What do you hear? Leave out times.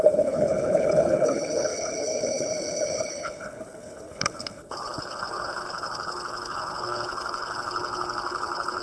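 Scuba diver's breathing through a regulator underwater.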